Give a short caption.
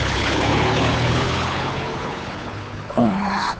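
A motor vehicle drives past.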